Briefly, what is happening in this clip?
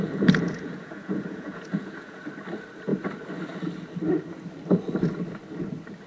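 Water splashing and rushing against the hull of a small single-handed sailing dinghy under way, with scattered knocks and rattles from the rigging and fittings.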